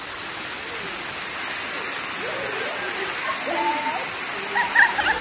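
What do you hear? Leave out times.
Steady rushing of a thin waterfall spilling down a rock face.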